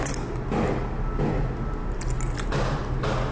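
Close-up crackling, crinkling and clicks of food being peeled by hand and eaten, coming in an irregular run of short bursts about every half second.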